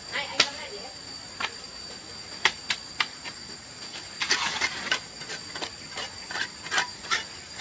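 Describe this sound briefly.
Insects droning steadily at a high pitch.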